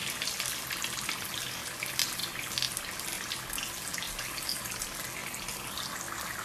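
Vegetable samosas deep-frying in a small pan of hot oil: a steady sizzle with many small crackles and pops.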